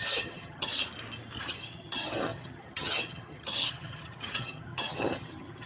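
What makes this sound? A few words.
spoon in pot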